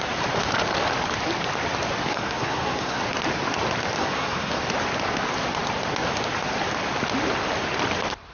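Campfire crackling, a steady hiss with sharp pops scattered through it, until it cuts off abruptly near the end.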